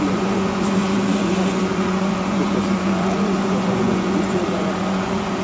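Steady machinery hum: a constant low drone with a weaker higher tone above it, running at an even level.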